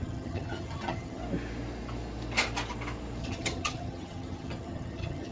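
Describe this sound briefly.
Scattered clicks and knocks.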